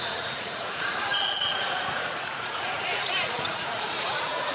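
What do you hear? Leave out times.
Busy volleyball tournament hall ambience: many voices chattering across the courts, with balls bouncing and being struck on the hardwood floors. Several short high squeaks cut through now and then. The large hall makes it all echo.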